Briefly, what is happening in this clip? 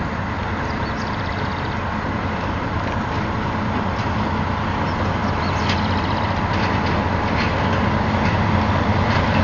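An ALCo RSD16 and an EMD GR12 diesel locomotive working in multiple approach and draw close, their engines making a steady low drone that grows steadily louder. Sharp clicks of wheels over rail joints come more and more often as the train nears.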